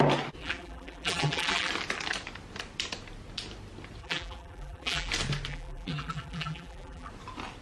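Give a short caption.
Crunchy plantain chips being bitten and chewed close to the microphone.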